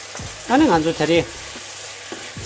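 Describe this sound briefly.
Beef, bell peppers and onion sizzling in a frying pan as a wooden spatula stirs and tosses them, the last seasoning stage of a stir-fry.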